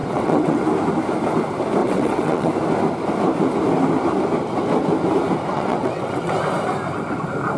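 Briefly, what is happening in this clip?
KAI diesel locomotive and a long train of economy passenger coaches passing straight through at speed.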